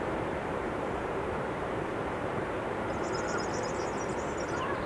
Aussenaufnahme. Lautes Rauschen der Trisanna; Vogelstimmen
Kappl, Austria